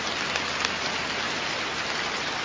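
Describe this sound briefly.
Steady rain, an even hiss with scattered light drop ticks.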